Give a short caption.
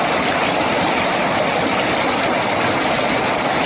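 River current rushing steadily.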